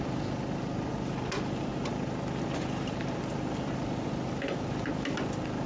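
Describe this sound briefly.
A steady low engine hum with scattered metallic clicks and clanks.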